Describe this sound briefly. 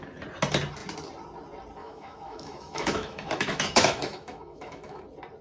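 Marbles rolling through a plastic block marble run's tracks and tubes, with three bursts of sharp clacking as they drop down steps and strike the plastic pieces.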